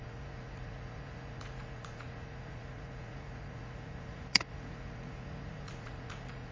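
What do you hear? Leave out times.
Computer mouse clicking: about a dozen sharp single clicks at uneven intervals, with a few fainter ticks, over a steady low electrical hum.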